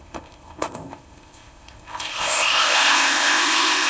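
A Harbor Freight 3-inch electric cut-off tool, converted to a die grinder with a 3/8-inch drill chuck, is switched on about two seconds in. Its motor whine rises quickly to full speed and then runs steadily. Before it starts, there are a few light handling clicks.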